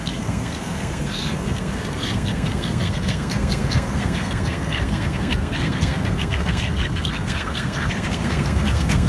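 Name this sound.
gull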